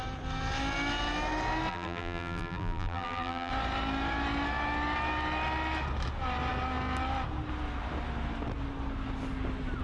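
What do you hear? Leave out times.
BMW M5's V10 engine under hard acceleration, heard from the cabin, climbing in pitch through several gears with quick drops at each upshift.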